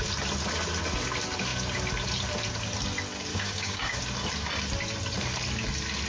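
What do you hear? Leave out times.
Sliced onions sizzling in hot oil in a pot, just tipped in, with many small pops and crackles over a steady hiss.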